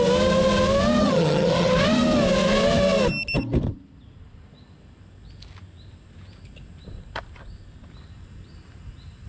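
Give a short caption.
5-inch FPV quadcopter's brushless motors and propellers whining, the pitch rising and falling with throttle.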